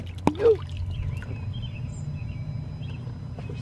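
Bath bombs dropped by hand into a shallow inflatable pool, with two short splashes near the start. Then a steady low outdoor background with faint bird chirps.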